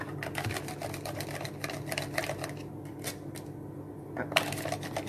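Mushrooms being sliced on a handheld plastic mandoline slicer with a hand guard, a quick run of clicking, scraping strokes of the guard over the blade, with a sharper click at the start and another a little after halfway.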